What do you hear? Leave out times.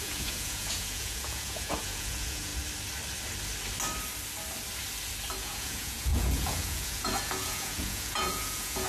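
Coconut pieces and karonda frying in oil in an aluminium kadai with a steady sizzle, while a steel spoon stirs them, clinking and scraping against the pan now and then.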